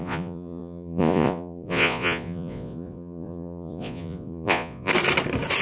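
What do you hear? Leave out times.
Clothes being handled and shaken out: a series of brief rustling swishes and snaps of fabric, with a few sharp clicks among them.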